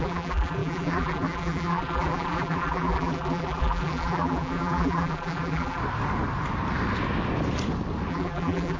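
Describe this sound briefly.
Steady rush of wind and road noise from riding a bicycle through city streets, with traffic around.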